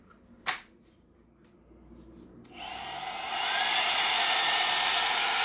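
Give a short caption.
Plastic clicking as the brush barrel of a rotating hot air brush is handled.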